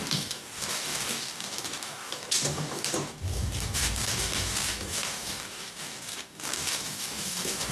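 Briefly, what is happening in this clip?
Packaging of a boxed gaming chair being handled during unboxing: irregular rustling and crinkling with scattered knocks and thumps as parts are moved about.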